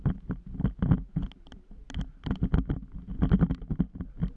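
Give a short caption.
Movement noise from a camera carried along a rough dirt trail: dense, irregular knocks and rattles over a low rumble, with a faint high tone that comes and goes.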